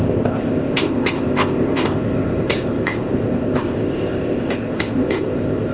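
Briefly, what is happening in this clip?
A metal ladle repeatedly scraping and clanking against a steel wok while flat rice noodles are stir-fried, with irregular sharp knocks.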